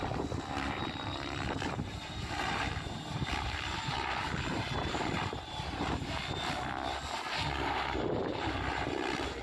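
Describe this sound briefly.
Radio-controlled helicopter flying freestyle aerobatics, its rotor and motor sound rising and falling in several surges as it flips and tumbles.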